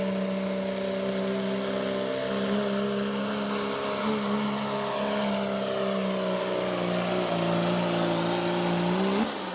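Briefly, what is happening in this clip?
Ram heavy-duty pickup's turbocharged Cummins straight-six diesel held at high revs under full load while it pulls a weight-transfer sled.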